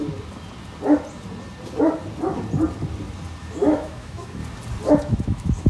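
Dog barking repeatedly, short single barks spaced about half a second to a second apart, with a few dull thumps near the end.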